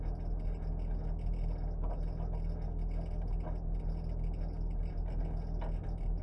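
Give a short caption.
Peugeot 106 S16 rally car's 1.6-litre 16-valve four-cylinder engine idling steadily, heard from inside the stripped cabin.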